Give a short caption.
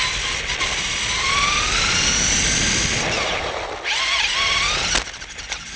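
RC car driven on asphalt, heard through a camera mounted on the car: its motor whine rises in pitch as it speeds up, over rough tyre and road noise.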